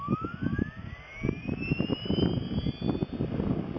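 Radio-controlled model helicopter spooling up for take-off: a whine that rises steadily in pitch over the first three seconds or so as the rotor speeds up. Gusty wind buffets the microphone.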